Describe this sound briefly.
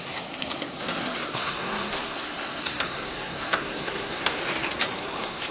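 Small mechanisms of an HO-scale model tramway running, with a faint steady whir and many light, irregular clicks.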